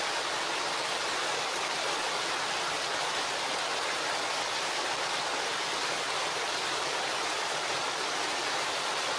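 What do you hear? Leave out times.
Rushing white water of a rocky river cascade: a steady, even hiss with no breaks.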